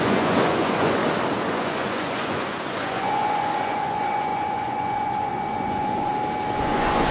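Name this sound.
ocean surf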